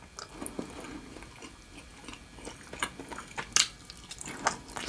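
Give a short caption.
A person eating close to the microphone: chewing and biting food, with frequent irregular sharp crunches.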